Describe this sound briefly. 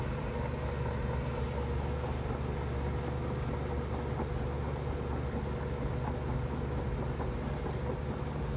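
Komatsu D53P crawler bulldozer's diesel engine running steadily, a low engine note with a steady whine over it.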